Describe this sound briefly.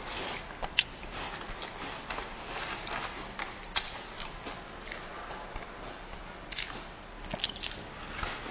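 Close-miked eating of large crumbly sesame-topped cookies, some pieces dipped in milk: bites and chewing with many small crunches and crackles, busier in a couple of stretches.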